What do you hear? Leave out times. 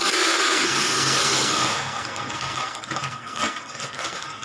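Dry grain pouring out of a plastic bag into a tall plastic storage container, a steady rushing hiss with the bag crinkling.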